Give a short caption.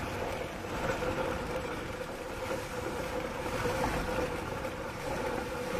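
Sheep-shearing machine handpiece running with a steady hum as it cuts through the fleece.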